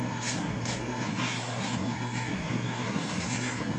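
A steady low hum, with a few faint, brief strokes of a hairbrush being pulled through hair.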